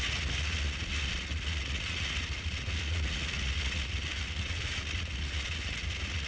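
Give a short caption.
Kawasaki Versys 1000's inline-four engine running steadily at cruising speed on a dirt road, under a continuous rush of wind noise.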